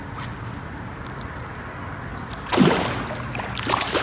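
Water splashing at the surface in irregular bursts, starting about two and a half seconds in, over a quiet steady background.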